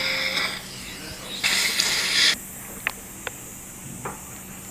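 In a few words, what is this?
dental drill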